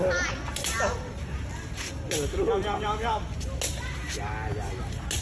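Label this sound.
shuttlecock kick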